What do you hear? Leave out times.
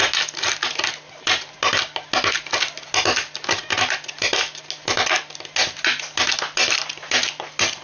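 Screwdriver tip scraping and prying rotten wood out of a crack in an ash slab: a fast, irregular run of scratches and clicks, with crumbs of decayed wood dropping onto the board.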